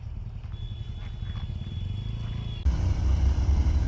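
Steady low outdoor rumble with a thin, high, steady tone for about two seconds. The rumble jumps abruptly louder a little past two and a half seconds in, and there is a short sharp click near the end.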